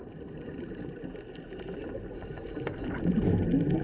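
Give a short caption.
Scuba diver's breathing heard underwater: exhaled bubbles from the regulator gurgle and rumble in long swells.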